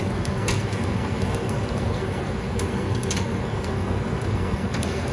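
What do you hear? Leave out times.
Rice patties frying in a nonstick pan over a steady low hum, with a few sharp clicks from a spatula as it lifts the patties out of the pan.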